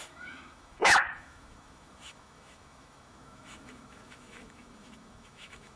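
A German hunting terrier (Jagdterrier) puppy gives one short, loud bark about half a second in, amid faint scratching of its paws digging in soil.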